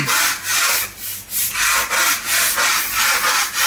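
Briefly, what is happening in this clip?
Dried wall putty being sanded by hand with sandpaper.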